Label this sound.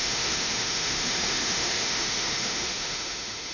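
steam locomotive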